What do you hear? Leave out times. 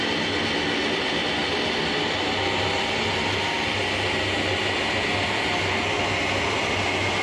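Techno from a DJ set played loud over a club sound system and recorded from the crowd, coming through as a dense, steady wash of noise.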